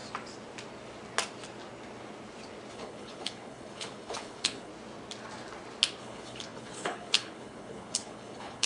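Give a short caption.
Light clicks and taps of drawing instruments, a compass and pencil, being handled on paper over a desk, about ten of them at irregular times. A steady low room hum runs beneath.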